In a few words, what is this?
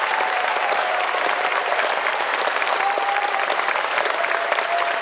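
audience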